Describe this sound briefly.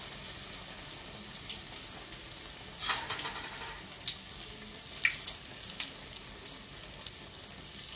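Food frying in hot oil in a steel pot.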